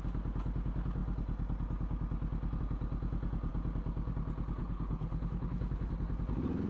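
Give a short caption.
Honda CB500X parallel-twin engine running through a Mivv Suono exhaust at low riding speed, its note shifting with the throttle a few times.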